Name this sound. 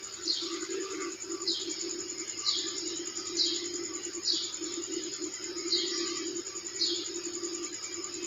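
bird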